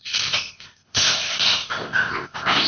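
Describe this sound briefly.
Metal hand tools and engine parts clinking and clattering during engine assembly.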